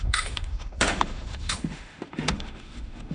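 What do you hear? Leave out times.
Greenhouse wiggle wire being pushed by hand into a metal lock channel: a string of irregular sharp metallic clicks and scrapes as the zigzag spring wire seats in the track, over a low rumble.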